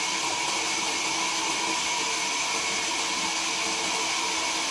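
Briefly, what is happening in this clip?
A machine running steadily: an even whir and hiss with a few constant tones, never changing.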